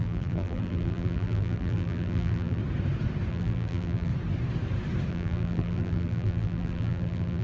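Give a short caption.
Steady low rumble of a boat under way, heard on board.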